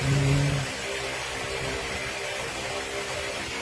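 A short, low hummed sound from a person's voice about a quarter of a second in, followed by faint steady background hiss.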